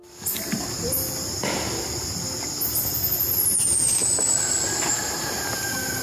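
Steady, high-pitched chorus of crickets or similar insects, with a few brief higher calls and a slow falling high note around the middle. The sound cuts out for a moment at the very start.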